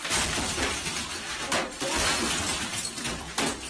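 Sledgehammer smashing the brick base of a chimney: three heavy blows roughly two seconds apart, with brick and mortar breaking and tumbling down in between.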